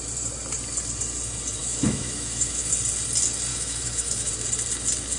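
Oil heating in a nonstick skillet on a gas burner, a faint sizzle with small crackles that grows louder. There is a single soft knock about one and a half seconds in.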